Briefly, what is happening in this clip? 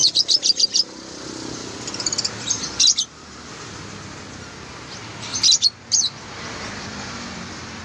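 Caged lovebirds chirping.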